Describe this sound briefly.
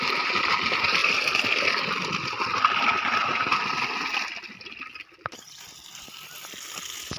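Water gushing from an irrigation pipe outlet into a cement tank, a loud, steady rush.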